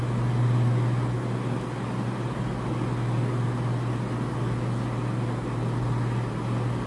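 Steady low background hum with a faint hiss, unchanging throughout; no other distinct sound.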